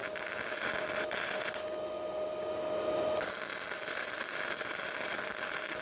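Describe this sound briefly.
Gasless flux-core MIG welding arc crackling and sizzling as beads are laid on a pipe, in several runs broken by short pauses, over a steady hum.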